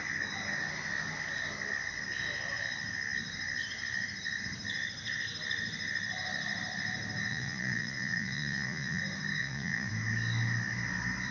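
Crickets chirping: a continuous high trill, with a second, higher chirp pulsing steadily above it. A faint low hum comes in during the second half.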